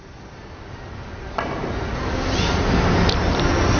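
Three-cushion carom billiards bank shot: a sharp click of the cue tip striking the cue ball about one and a half seconds in, then another ball click near the end as the balls run around the table. Under the clicks, a crowd murmur swells steadily and is loudest near the end; the shot misses the yellow object ball.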